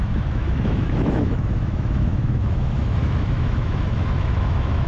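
Steady running noise of a moving vehicle, with heavy wind rumble buffeting the microphone.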